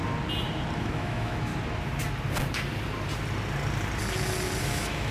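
Steady low rumble of city street traffic, with a single sharp crack about halfway through.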